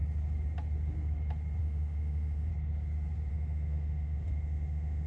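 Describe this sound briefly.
Steady low rumble with a faint, constant high whine, unchanging throughout.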